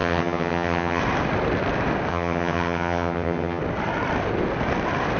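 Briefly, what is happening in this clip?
Steady rush of airflow noise over a camera riding on a model airplane in flight, with no distinct motor tone standing out.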